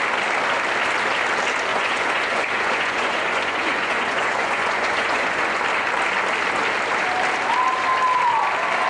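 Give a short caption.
Audience applauding steadily throughout.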